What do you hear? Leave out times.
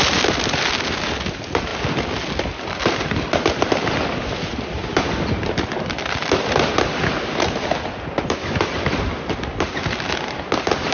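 A consumer fireworks battery (cake) firing a rapid, unbroken string of shots that burst into crackling stars. Dense pops and bangs come with stretches of hissing crackle.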